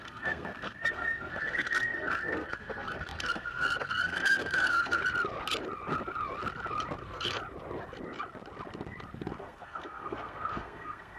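Wind buffeting the microphone of an action camera strapped to a flying kite, with a high whistle wavering up and down through it and irregular ticks and knocks as the camera shakes on its mount.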